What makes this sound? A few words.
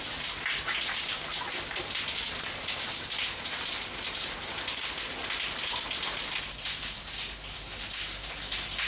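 rain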